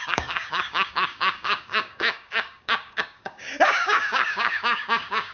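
A man laughing in quick repeated bursts, about four to five a second, breaking off briefly and starting again about four seconds in.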